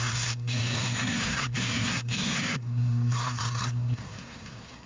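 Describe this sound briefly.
Wood lathe running with a steady motor hum while a turning tool cuts and scrapes the inside of a spinning shoestring acacia crotch bowl, in long rasping stretches.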